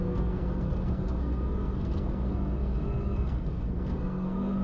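Suzuki Swift 1.3 GTi 4x4 rally car's four-cylinder engine held at steady high revs, heard from inside the cabin, its note rising slightly near the end. The car rattles hard over cobblestones underneath.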